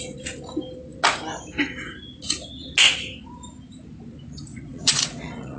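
A handful of sharp clicks and knocks at uneven intervals over faint background noise; the loudest come about two and a half seconds in and about four and a half seconds in.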